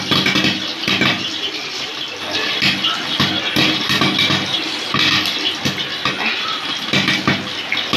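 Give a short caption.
Popcorn kernels popping in hot oil in a covered frying pan: a dense run of sharp pops over a steady sizzle.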